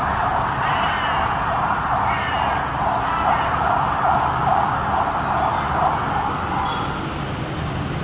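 Many birds calling at once in a dense, chattering chorus, with a few separate louder calls standing out between about one and three seconds in; the chorus thins out about seven seconds in.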